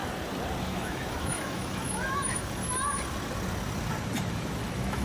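Street traffic at an intersection: cars idling and pulling through, a steady low rumble. A single sharp click comes about four seconds in.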